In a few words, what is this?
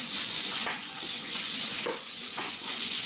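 frying food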